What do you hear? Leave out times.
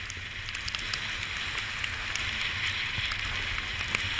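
Snowboard sliding and scraping over snow: a crackling hiss that grows steadily louder as speed builds, over a low wind rumble on the microphone.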